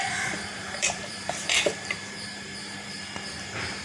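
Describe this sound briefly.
Steel ladle stirring thick pearl millet dosa batter in a stainless steel bowl: quiet squelching with a few scattered light taps and clicks of the ladle against the bowl.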